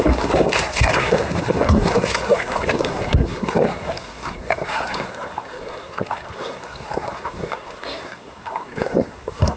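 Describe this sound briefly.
Kayak paddling.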